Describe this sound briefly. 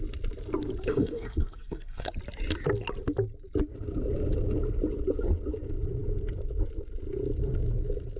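Underwater ambience heard through a camera housing while spearfishing over a reef: a muffled low rumble with a steady low hum, scattered clicks and crackles, and a few sharper knocks and splashy bursts.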